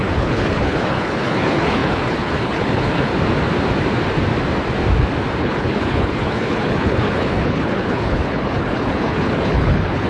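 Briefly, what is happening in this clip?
Ocean surf with wind blowing on the microphone: a steady rushing with a gusty low rumble underneath.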